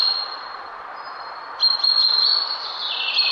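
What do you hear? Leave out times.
Birds chirping and singing in repeated short, high-pitched phrases, over a steady soft rushing background noise.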